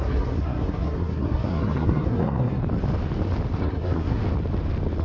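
Boat motor running steadily, with wind noise on the microphone.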